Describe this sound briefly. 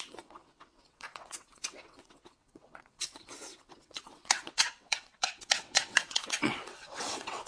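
Close-up eating sounds: chewing and crunching, mixed with the crinkle of plastic snack packets being opened. The sounds come in scattered short clicks and crackles.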